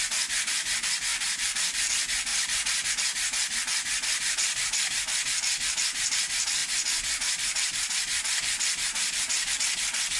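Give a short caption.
Aluminium Ducati oil pump housing being lapped by hand, rubbed rapidly back and forth on an abrasive-covered flat steel plate in quick, even strokes to flatten its face and remove machining marks.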